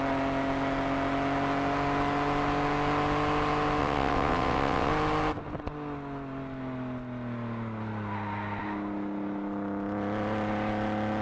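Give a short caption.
BMW E36 328is's 2.8-litre straight-six under hard acceleration on track, revs climbing steadily in long pulls.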